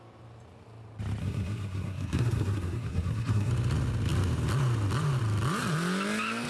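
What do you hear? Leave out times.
Superbike engine revving hard during a burnout, the rear tire spinning on soapy water.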